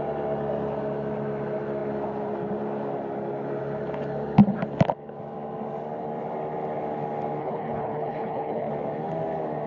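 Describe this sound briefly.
Small outboard motor driving a dinghy at speed, with a steady drone.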